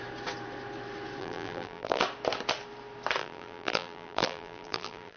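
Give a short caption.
Kitchen food-prep clatter: a spoon clicking and scraping against a plastic takeout tray and a stainless-steel bowl as raw beef and lettuce are served and mixed.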